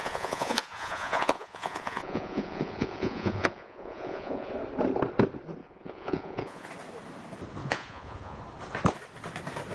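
Skateboard on concrete: wheels rolling, broken by several sharp clacks and cracks of the board striking the ground.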